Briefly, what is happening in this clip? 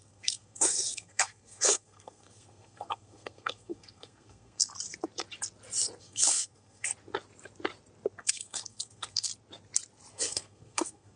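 Close-miked eating of sauce-glazed roast meat on the bone: irregular bites, wet chewing and smacking, and the meat being torn apart by hand, with many short sharp sounds throughout. A faint low steady hum lies underneath.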